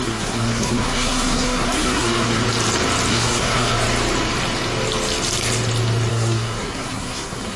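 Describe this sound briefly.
Steady hissing noise with a low hum underneath.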